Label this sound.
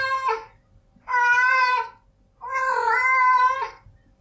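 cat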